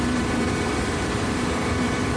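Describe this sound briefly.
Horizontal hydraulic baling press running, a steady motor and pump hum with a few sharp knocks along the way.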